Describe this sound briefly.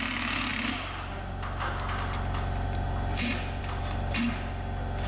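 Cordless ratchet running in short bursts.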